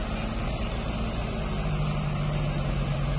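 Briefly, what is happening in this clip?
Tumosan 8195 tractor's diesel engine running under load as it pulls a rear-mounted implement through loose soil.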